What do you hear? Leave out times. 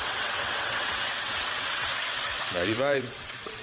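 Water poured from a plastic jug into a hot pot of curried chataigne.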